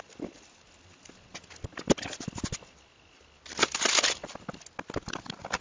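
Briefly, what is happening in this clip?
Handling noise from cable and small hand tools on a tabletop.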